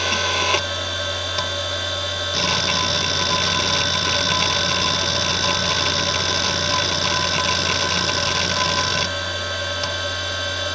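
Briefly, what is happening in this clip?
Fujitsu MPB3021AT 5400 rpm IDE hard drive under a seek benchmark.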